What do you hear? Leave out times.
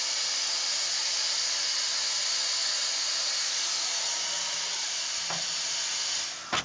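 Steady, loud whine and rushing hiss from a KUKA KR125 robotic wood-machining cell.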